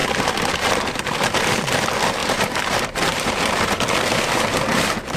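Paper takeout bag rustling and crinkling as hands rummage inside it, with a brief pause about two and a half seconds in.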